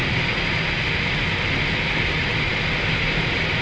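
Steady rush of engine and air-conditioning noise inside an Airbus A320 cockpit, engines at idle while taxiing in after landing, with a brief click just after the start.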